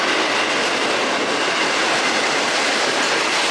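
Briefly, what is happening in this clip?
Freight train cars rolling past.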